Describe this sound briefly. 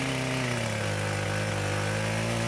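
Large two-stroke chainsaw being pull-started.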